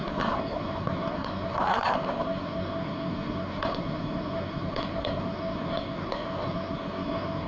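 Handling noise from a yellow micro-USB cable being lifted and dropped on a laminate floor: scattered light clicks and taps, with a louder rustle about two seconds in.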